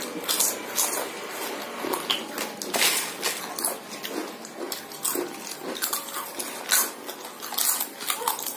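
Several people crunching and chewing Lay's potato chips, many short irregular crackles, a few a second.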